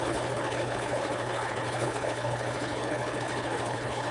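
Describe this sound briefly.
Electric domestic sewing machine stitching a seam through layered cotton fabric strips: it starts slowly.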